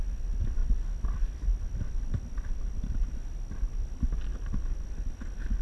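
Footsteps on rock and grit, irregular knocks under a low rumble of camera handling and wind.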